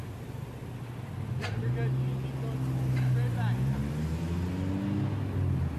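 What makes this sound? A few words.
car engine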